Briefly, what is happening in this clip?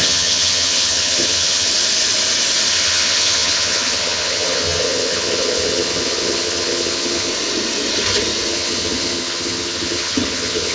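Kitchen tap running into a stainless steel pot in the sink, filling it with water.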